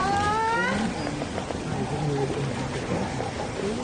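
A short, high-pitched cry that glides upward through the first second, then only faint background sounds.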